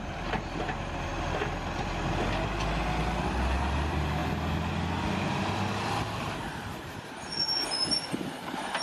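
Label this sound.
garbage truck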